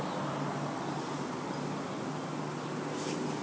North Berkeley Sunday Morning Coming Down
Sunny Sunday morning coming down, new millennium version